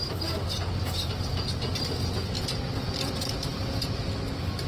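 Steady low engine rumble of motor traffic or a nearby vehicle, with scattered light clicks and knocks on top.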